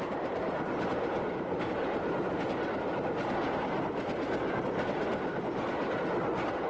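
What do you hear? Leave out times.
Double-headed steam train, the GWR 4-4-0 City of Truro piloting the 4-6-0 King George V, approaching and passing close by. The coaches' wheels clatter over the rail joints in rapid clicks.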